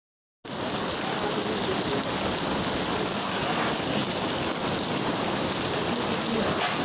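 Hailstorm: hailstones and rain falling in a dense, steady patter on a hail-covered road. The sound cuts in suddenly about half a second in.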